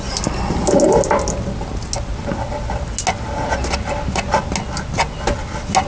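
Light metallic clicks and scrapes as a new magnesium anode rod is fitted by hand into an RV water heater's tank opening, with a little water trickling from the tank.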